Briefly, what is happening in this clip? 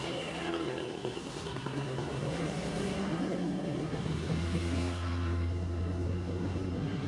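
A procession of motorcycles riding past one after another, engines running. Their pitch rises and falls as each bike approaches and goes by, several overlapping at once.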